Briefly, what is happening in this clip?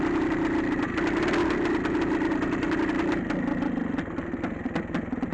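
Two-stroke dirt bike engine running through a shallow creek crossing.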